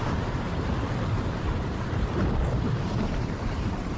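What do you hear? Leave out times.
Sea surf washing against a rock ledge, mixed with wind rumbling on the microphone.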